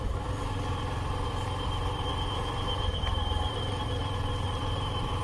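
A vehicle engine running steadily on the move, with a thin high whine wavering above it through the middle stretch.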